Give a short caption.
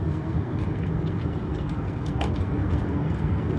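German Shepherd puppy chewing and biting on raw chicken, with many short, irregular clicks of teeth on meat over a steady low background hum.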